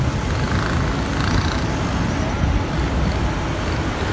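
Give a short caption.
Steady low rumble of city road traffic from the streets below.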